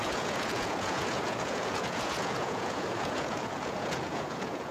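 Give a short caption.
Loud, steady rush of wind on the microphone of a motorcycle moving at speed.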